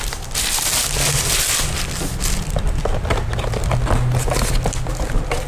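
Plastic bag rustling, then clicks and knocks of a cardboard box being handled, with one sharp knock about four seconds in, over a steady low hum.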